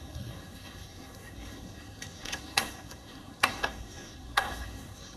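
A handful of sharp metallic clicks and taps from a screwdriver working at the screw hole of a monitor's metal stand, starting about two seconds in.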